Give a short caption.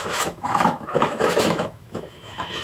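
Small numbered cardboard game boxes being handled in a board-game box tray: irregular rubbing and scraping with light knocks as they are lifted, turned and set back down.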